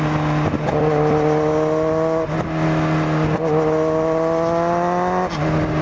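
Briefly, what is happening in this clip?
Kawasaki Z900's inline-four engine through a Zard full exhaust system, heard on board while riding.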